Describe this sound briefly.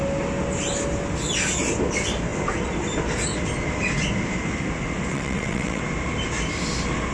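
Alstom R151 metro train heard from inside the passenger car, pulling away and accelerating.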